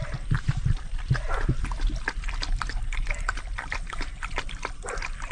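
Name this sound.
dog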